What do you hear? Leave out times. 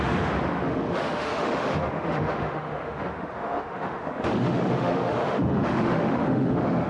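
Storm effects for a hurricane: heavy wind and rain noise with a howling whistle that rises and falls in pitch.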